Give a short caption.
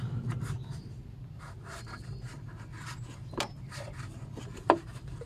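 Hand work on engine hoses and fittings: scattered clicks, knocks and rubbing as hoses and clamps are handled.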